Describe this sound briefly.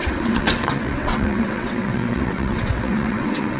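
Paper and cardboard being handled as the iPhone box's cardboard insert and paper documentation pack are taken out and opened. It sounds as soft rustling and scraping.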